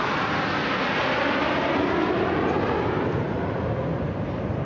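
Military jet aircraft flying past overhead: a steady rushing jet-engine noise that eases slightly near the end.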